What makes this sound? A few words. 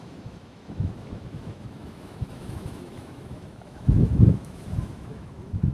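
wind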